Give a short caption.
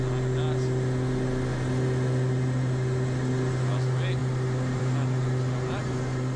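Cessna Conquest I's twin Pratt & Whitney PT6A turboprop engines and propellers at takeoff power, heard from inside the cockpit.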